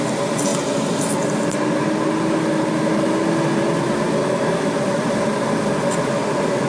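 Steady rush of air inside the cockpit of a Duo Discus glider in flight, with faint steady tones under it and one sharp click about one and a half seconds in.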